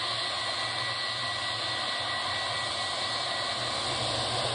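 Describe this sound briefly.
Boeing 757-300's twin jet engines running at low taxi thrust, a steady whine over a broad rush.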